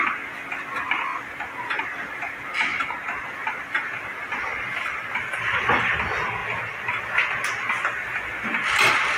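French Morbier wall clock ticking faintly as its pendulum swings, with a couple of louder knocks near the end.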